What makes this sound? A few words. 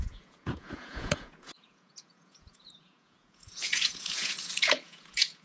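fishing cast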